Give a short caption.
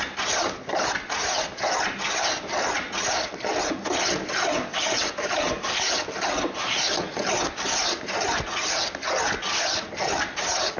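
Metal hand plane shaving down the edge of a wooden door frame in quick, repeated rasping strokes, each pass peeling off a curl of wood.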